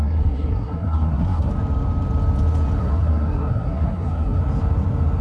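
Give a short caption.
Scania K440EB coach under way.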